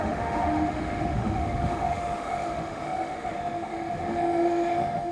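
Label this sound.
level crossing bell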